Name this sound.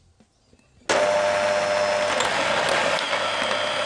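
hand mixer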